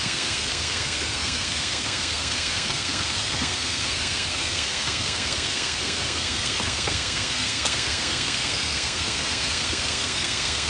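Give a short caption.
Steady rain falling, an even hiss with a few sharper drop ticks now and then.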